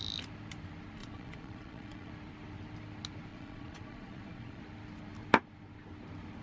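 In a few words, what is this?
alarm padlock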